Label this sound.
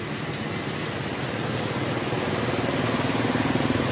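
vehicle engine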